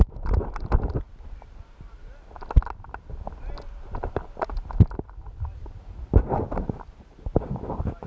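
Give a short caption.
Handling noise from a hand-held action camera: irregular knocks and rubbing as it is moved and turned, over a low rumble of wind on the microphone.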